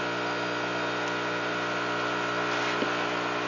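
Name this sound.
electrical hum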